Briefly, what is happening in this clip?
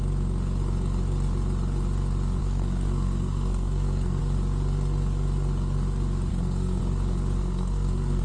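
Twin-turbo flat-six of a 1000whp Porsche 996 Turbo running on E85, idling steadily through its exhaust.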